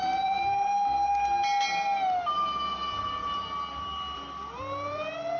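Japanese fire engine's siren wailing: a long held tone that drops about two seconds in, a higher tone held after it, then a rising sweep near the end, over a low rumble.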